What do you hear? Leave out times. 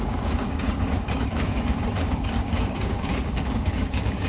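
GBRf class 66 diesel locomotive hauling coaching stock past with a steady deep rumble.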